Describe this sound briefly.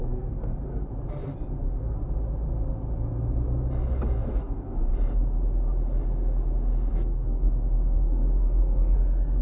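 Steady low engine and road rumble heard from inside a moving car's cabin, with a voice in the background.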